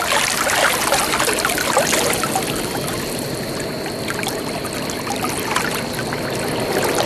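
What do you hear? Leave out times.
Shallow river water running and trickling over a riffle, with small splashes here and there.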